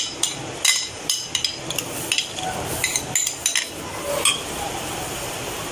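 Metal spoon clinking and scraping against glass as grated cheese is scooped out of a glass bowl into a glass baking dish. There are about a dozen irregular sharp clinks over the first four and a half seconds, then it goes quiet.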